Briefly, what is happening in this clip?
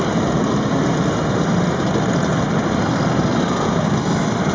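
Several two-stroke vintage scooter engines running and revving as scooters ride past one after another.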